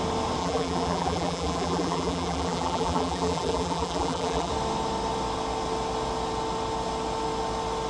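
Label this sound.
aircraft engine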